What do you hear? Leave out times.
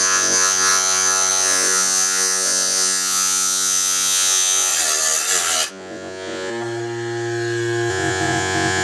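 Homemade 3D-printed chop saw with an 895 DC motor run on 24 V, its abrasive cutting disc grinding through a thin metal pipe: a high hiss over the motor's whine, which dips and wavers under the load.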